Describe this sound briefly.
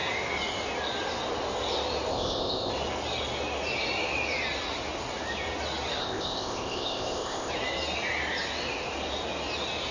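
Tropical forest ambience.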